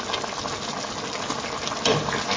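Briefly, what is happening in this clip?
Chicken stew simmering in a pot, a steady low bubbling and sizzling.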